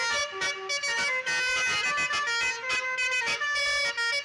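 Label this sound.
bus air horn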